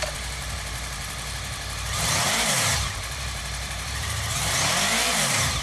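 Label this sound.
motorcycle engine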